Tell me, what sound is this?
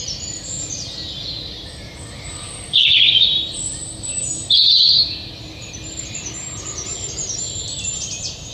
Soundscapes > Nature
Recorded from 05:37 BST, with sunrise being at 05:26 BST. Unbroken recording with nothing removed. This is a suburban residential area with an oak tree nearby. Sounds include: European Robin Common Wood Pigeon Eurasian Magpie Dog barking Recorded with Zoom F1 Essential and Earsight stereo pair mics.